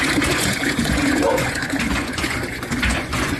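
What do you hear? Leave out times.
Water gushing from a hand-worked cast-iron hand pump into a metal bucket as it fills, a steady splashing pour.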